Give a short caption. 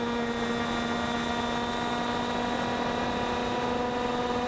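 70cc two-stroke Minarelli scooter engine with an expansion-chamber exhaust at full throttle on a drag launch.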